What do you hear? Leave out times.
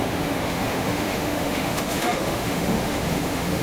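Steady drone of commercial kitchen machinery: a low hum under a constant hiss, with a few faint clinks of metal pans.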